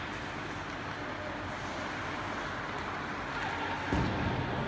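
Ice hockey game sound in an indoor rink: a steady wash of arena noise with a few faint clicks, and a louder thump just after four seconds in.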